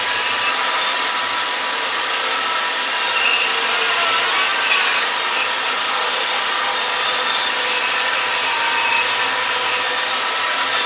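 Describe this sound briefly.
Bandsaw running with a steady whine, its blade cutting through a wooden guitar body blank.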